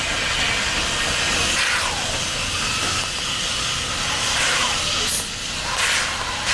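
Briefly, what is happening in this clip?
Steam locomotive hauling passenger coaches slowly past, hissing steam and clanking.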